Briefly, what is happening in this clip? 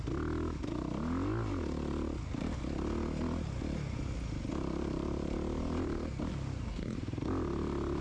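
Off-road dirt bike engine revving hard and easing off over and over as it rides, its pitch rising and falling without a break.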